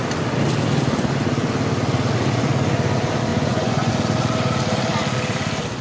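A motor vehicle engine running steadily as a low hum, fading near the end.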